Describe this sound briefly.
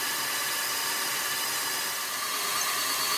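1979 Kenwood Chef A901E stand mixer running on speed one, its motor whining steadily as the flexi-beater creams fat, sugar and honey.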